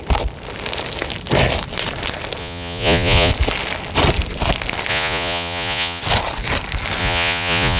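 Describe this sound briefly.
Bingsu bead slime being squeezed and worked by hand, giving dense, irregular crackles and crunches as the beads pop.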